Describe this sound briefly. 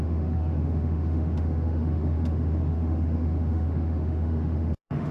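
Jet airliner cabin noise in flight, heard from a window seat over the wing: a steady, loud drone of the engines and rushing air, strongest in a deep low hum.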